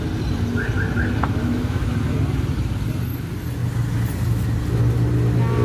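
Motor vehicle engine running close by at the roadside, a steady low hum that grows louder in the second half, with three short high chirps about a second in.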